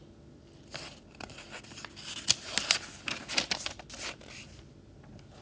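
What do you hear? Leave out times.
Paper book pages being handled and turned.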